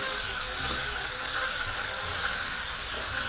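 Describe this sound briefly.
Electric hand mixer running with a steady motor whine, its beaters churning flour into beaten eggs.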